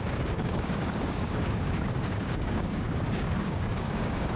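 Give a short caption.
Wind buffeting the action camera's microphone on a moving Honda XRE 190 motorcycle at around 60 km/h, a loud steady rush, with the bike's single-cylinder engine running underneath.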